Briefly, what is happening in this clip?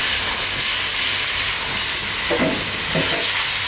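Tomato purée sizzling with a steady hiss as it meets hot butter, ghee and oil with onions in a non-stick pot, while a spatula stirs it in.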